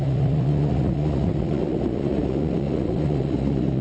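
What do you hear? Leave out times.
Kawasaki Z1000SX's inline-four engine running under the rider's throttle through a run of bends. Its pitch rises and falls gently.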